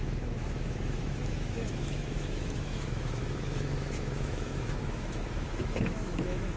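Steady low motor hum, like an engine idling close by. A sharp knock comes about two-thirds of the way through, with a softer one just after.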